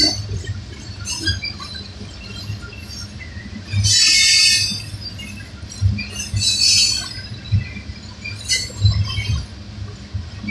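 Loaded coal hopper cars of a long freight train rolling past with a steady low rumble, broken by several high-pitched metallic squeals and clinks from the wheels and rails, each about a second long, the loudest about four seconds in.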